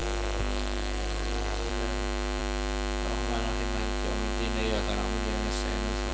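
Steady electrical mains hum from the sound system, with faint murmuring voices rising about halfway through.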